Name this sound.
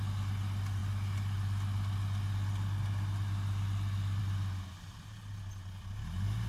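dump truck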